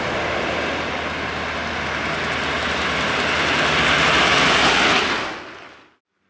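Road traffic noise: a passing vehicle that swells slowly louder, peaks about five seconds in, then fades out to silence.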